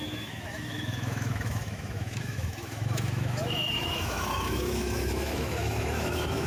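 Night street ambience: the low, steady rumble of passing motorbikes and e-rickshaws, growing louder midway, with scattered voices of people walking by and a short high beep about halfway through.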